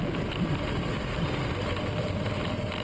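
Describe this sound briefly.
Motorcycle engine running at road speed with wind rushing over the on-bike microphone.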